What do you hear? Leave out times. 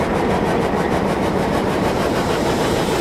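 Narrow-gauge diesel locomotive's engine running steadily close by, with a steady whine over the engine beat.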